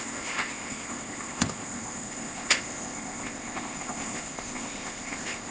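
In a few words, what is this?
background hum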